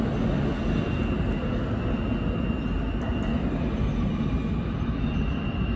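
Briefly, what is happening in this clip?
New York City subway train running in the tunnel, heard as a steady distant rumble.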